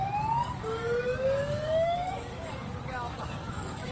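A siren sounding two rising wails, the second starting about a second in, over the chatter of a street crowd.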